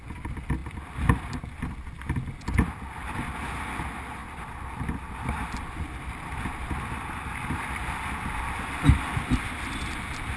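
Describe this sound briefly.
Wind rushing over a bike-mounted GoPro HD Hero 2 camera, mixed with mountain-bike tyres rolling on a gravel track, growing steadily louder as the ride goes on. Scattered sharp knocks from the bike jolting over bumps.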